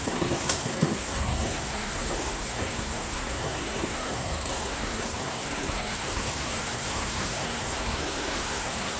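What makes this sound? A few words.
insects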